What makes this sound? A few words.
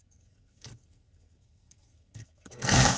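sewing machine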